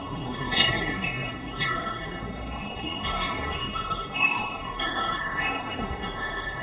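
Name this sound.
chimes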